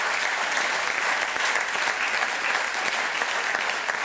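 Audience applauding: steady, dense clapping from a seated crowd that eases slightly near the end.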